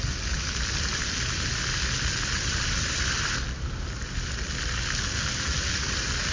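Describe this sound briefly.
Park fountain's jets spraying and splashing into the pool: a steady hiss of falling water with a low rumble underneath.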